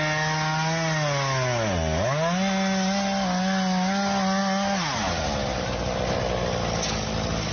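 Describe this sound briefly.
A motor running at high speed, its pitch dropping sharply and recovering several times as if under load.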